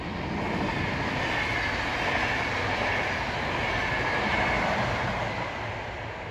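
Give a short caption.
VR InterCity train of double-deck coaches passing through without stopping.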